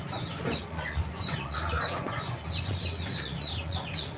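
Chickens calling in the background: a steady run of short, high, falling peeps, several a second, over a low hum.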